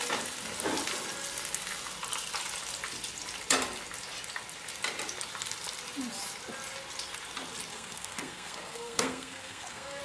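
A battered onion flower deep-frying in hot oil, the oil sizzling and bubbling steadily. A few sharp taps of a wire skimmer in the pan, the loudest about three and a half seconds in and another near the end.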